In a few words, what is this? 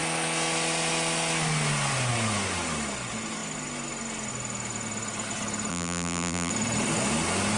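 car engine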